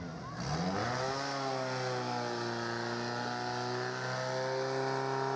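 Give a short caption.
Portable fire pump's engine revving hard.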